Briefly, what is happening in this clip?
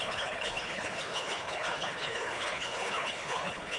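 A colony of waterbirds calling together: a dense chorus of many short, overlapping calls repeating rapidly.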